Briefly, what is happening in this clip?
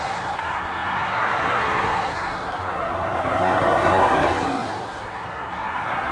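Cars and pickups passing on a road, their tyre and engine noise swelling and fading several times.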